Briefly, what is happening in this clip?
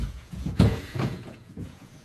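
A few knocks.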